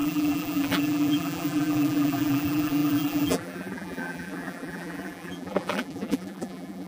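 Electric pet hair clipper running with a steady hum, switched off suddenly about three and a half seconds in; a few light clicks follow.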